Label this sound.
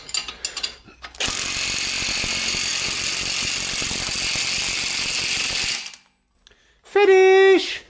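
impact wrench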